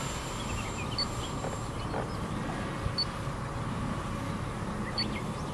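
Electric RC model plane (ROC Hobby F2G Super Corsair) flying far off, its motor a faint steady whine over low wind rumble on the microphone.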